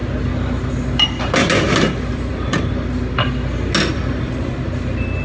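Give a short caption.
Glasses and ceramic cups clinking against each other and against the metal of an espresso machine as they are handled: a few sharp knocks.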